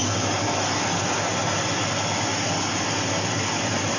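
Kelner 1400 cylinder vacuum cleaner's motor running steadily, a rush of air over a low hum. The owner suspects the motor is partially burnt out; he has noticed a tick from the brushes on the commutator and an ozone smell.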